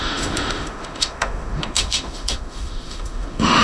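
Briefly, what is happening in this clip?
Scattered light metallic clicks of a small wrench and bolts being worked while the mounting bolts of a Tongsheng TSDZ2B mid-drive motor are tightened.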